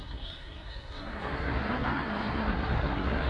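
Outdoor background sound: a few faint bird chirps, then about a second and a half in a steady low rumble with hiss sets in and stays.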